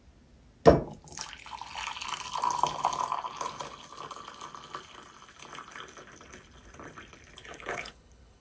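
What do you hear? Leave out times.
Brewed coffee poured from a stainless steel Brutrek OVRLNDR French press into glass mugs.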